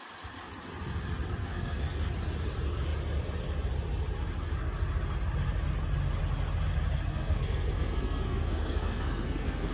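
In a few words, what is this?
truck engine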